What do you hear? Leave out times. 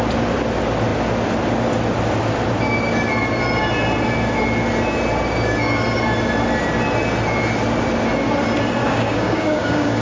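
Steady hum and drone of a stationary E233-series electric train's onboard equipment running while it stands at a platform.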